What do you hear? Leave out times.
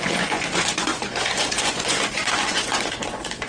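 A quarter cup of sugar being measured out and tipped into a bowl of cream cheese.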